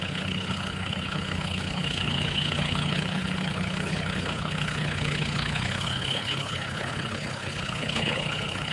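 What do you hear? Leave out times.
Land Rover TD5 five-cylinder turbo-diesel engines working off-road at crawling pace. First a Discovery 2 climbs a rock ledge with a rough, noisy engine and tyre sound.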